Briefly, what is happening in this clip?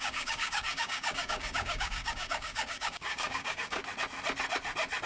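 Wooden frame saw cutting dovetails into a wide wooden board, in fast, steady back-and-forth strokes.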